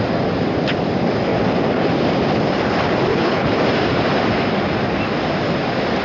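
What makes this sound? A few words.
ocean waves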